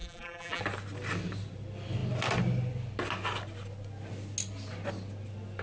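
Eggs set one by one into a clear plastic egg storage box: a series of light clicks and taps of eggshell on plastic, the loudest about halfway through. A low steady hum runs underneath.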